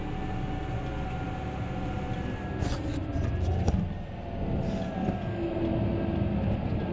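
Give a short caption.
Steady machinery drone from inside a Case IH tractor cab as it runs alongside a John Deere self-propelled forage harvester chopping corn silage into the cart, with a wavering whine over the engine noise.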